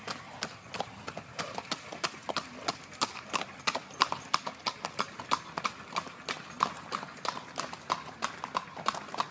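Horses' hooves clip-clopping on an asphalt road: a steady, brisk beat of about four hoofbeats a second.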